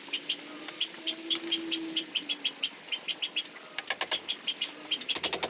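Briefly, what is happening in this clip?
Hand tools clinking and knocking against the steel axle hub and braking unit as it is dismantled.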